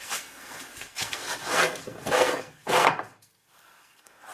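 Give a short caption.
A hand rubbing and scraping along a rough wooden board.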